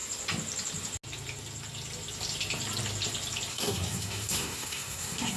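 Chicken pakoras deep-frying in hot oil in a kadai, a steady sizzle. From about three and a half seconds in, a metal slotted skimmer clinks against the pan several times as the pieces are turned so they fry evenly on all sides.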